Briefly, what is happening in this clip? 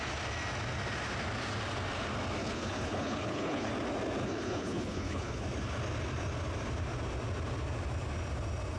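Jet airliner engines at close range: a loud, steady rush of jet noise.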